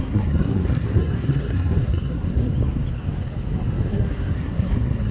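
Wind buffeting the microphone in a steady, fluttering low rumble, with motorcycle engines running faintly in the distance.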